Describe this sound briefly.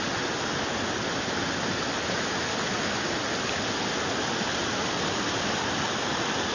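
Rushing water of a rocky mountain stream: a small waterfall and cascades pouring over stones in a steady rush.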